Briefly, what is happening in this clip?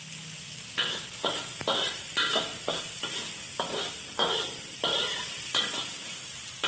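Chopped shallots, garlic, tomato and chilies sizzling in hot oil in a wok while a metal spatula scrapes and taps against the pan in quick, uneven strokes.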